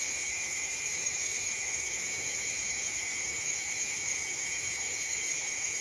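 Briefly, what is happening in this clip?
Dense evening chorus of insects such as crickets, a steady high-pitched shrilling.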